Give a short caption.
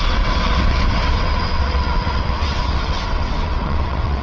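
Union Pacific double-stack container cars rolling past at speed: a loud, steady rumble and clatter of steel wheels on rail.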